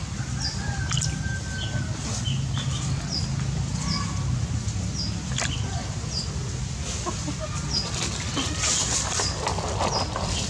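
Birds chirping: short high falling chirps repeated every second or so, over a steady low rumble, with a few sharp clicks and short bursts of noise near the end.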